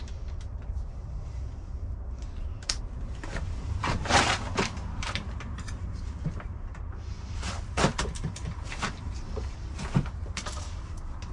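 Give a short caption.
Ratcheting torque wrench clicking and knocking in irregular bursts as a bicycle crankset's crank bolt is tightened to 50 newton metres, over a low steady hum.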